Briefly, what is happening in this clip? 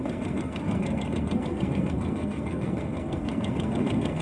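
Fishing boat's inboard engine running steadily with a fast, even knock, over sea and wind noise.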